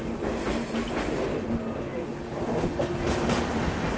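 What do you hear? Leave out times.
Passenger train running along the track: a steady rolling rumble with wheels clicking irregularly over rail joints.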